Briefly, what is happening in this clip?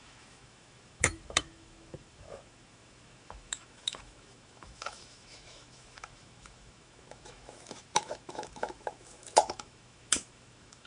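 Tableware being handled: light clinks and taps of dishes, glass and cutlery.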